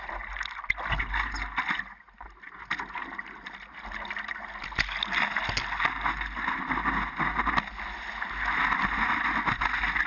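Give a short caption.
Water rushing and splashing along a rescue paddleboard as it is hand-paddled and carried through breaking surf, with wind buffeting the microphone, all muffled through an action camera's waterproof housing at the board's nose.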